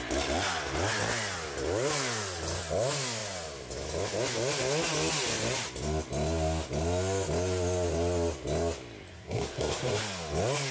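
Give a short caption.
Husqvarna 362XP two-stroke chainsaw limbing an oak, revving up and down again and again as it goes through the branches.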